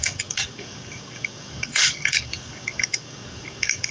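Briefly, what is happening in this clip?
Light clicks and taps of small plastic model wagon parts and a screwdriver being handled on a tabletop.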